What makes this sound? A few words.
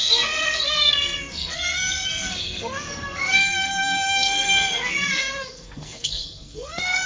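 cat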